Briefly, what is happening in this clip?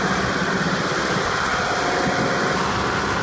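Kubota tractor's diesel engine running steadily as it drives a rear rotary tiller through wet paddy mud.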